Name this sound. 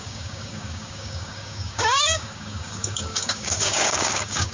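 cat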